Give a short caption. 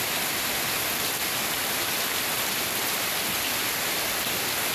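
Heavy tropical rain falling steadily on grass and wet dirt ground: an even, unbroken hiss with a few faint close drop ticks.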